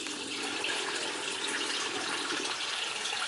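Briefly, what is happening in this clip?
Water trickling steadily, with scattered small drips.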